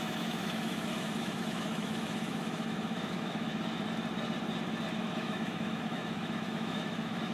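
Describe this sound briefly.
Hydroseeding machine's engine and slurry pump running steadily while spraying.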